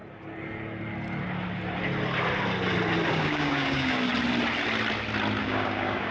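Propeller aircraft engine flying past, getting louder to a peak about three and a half seconds in, its pitch dropping as it goes by.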